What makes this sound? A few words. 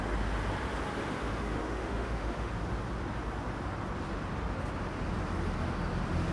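traffic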